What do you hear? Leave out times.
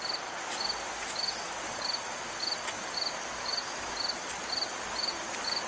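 An insect chirping steadily.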